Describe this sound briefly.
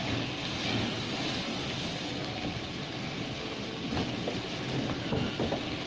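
Korean rice cakes and sliced onion sizzling in a hot non-stick wok, stirred with a silicone spatula. A steady frying hiss.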